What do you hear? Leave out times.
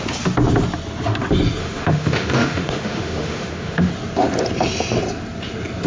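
Light taps, clicks and rustles of small plastic toy dolls and accessories being handled, with a few sharper knocks spread through.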